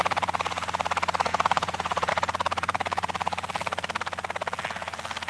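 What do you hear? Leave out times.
An aircraft passing: a steady engine drone with a wide rushing noise.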